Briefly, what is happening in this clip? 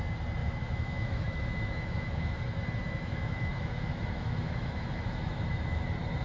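Case IH 8230 Axial-Flow combine harvesting soybeans: its diesel engine and threshing machinery running steadily under load, a low rumble with a steady high whine on top.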